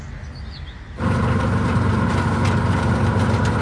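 A vehicle engine running steadily, cutting in abruptly about a second in; before it, a low rumble of street background.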